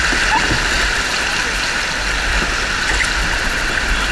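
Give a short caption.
Shallow river water rushing steadily over a riffle around a kayak.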